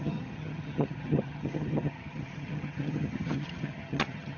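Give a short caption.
Baseball smacking into leather gloves as pitches are thrown and caught.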